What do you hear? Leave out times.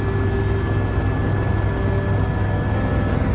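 Helicopter in flight heard from aboard: a steady, loud drone of rotor and engine with a thin steady high whine over it.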